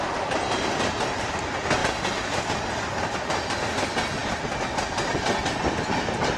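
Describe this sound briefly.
Empty open steel freight wagons rolling past close by, their wheels clattering over the rail joints with a steady run of sharp metallic clicks and knocks.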